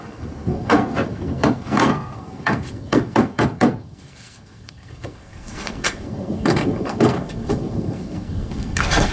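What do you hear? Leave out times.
Knocks, clicks and clatter of an aluminum leg brace and a plywood panel being handled against a steel-legged workbench.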